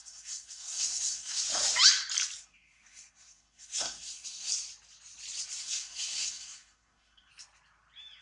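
Leaves and twigs rustling and shaking in bursts as a young macaque clambers and swings through a leafy tree, with a brief high squeak about one and a half seconds in.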